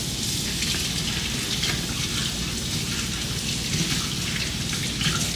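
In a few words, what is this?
water tap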